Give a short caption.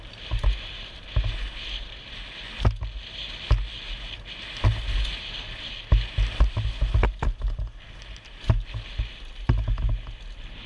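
Wind rushing over a helmet-mounted camera's microphone and mountain bike tyres rolling fast on packed dirt, with frequent irregular thumps and knocks as the bike and mount jolt over bumps on the trail.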